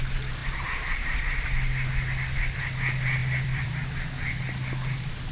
東眼產業道路, Sanxia Dist. - Bird call
traffic sound, Bird call, The plane flew through, In the mountains of the road side